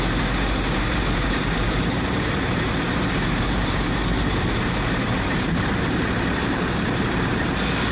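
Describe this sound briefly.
Heavy diesel trucks idling.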